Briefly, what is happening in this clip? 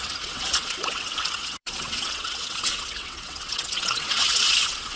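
Choppy sea water splashing and trickling around a sea kayak's hull and deck as it is paddled into waves, with irregular louder splashes.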